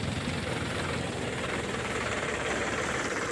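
Diesel tractor engine running close by with a rapid low beat, growing louder toward the end as it draws near.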